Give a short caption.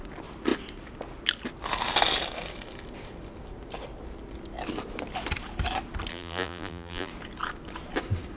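Close-miked chewing of a crumb-coated fried shrimp donut: a run of irregular crunches and crackles from the crispy coating, with wet mouth sounds.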